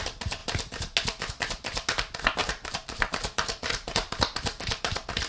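A tarot deck being shuffled in the hands: a fast, continuous run of soft papery card slaps and flicks.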